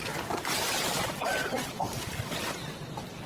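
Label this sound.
plastic packet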